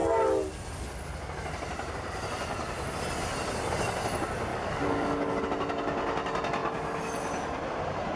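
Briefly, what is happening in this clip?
Amtrak passenger train's locomotive air horn sounding a multi-note chord in a long, long, short, long pattern, the grade-crossing signal, over a steady low engine drone.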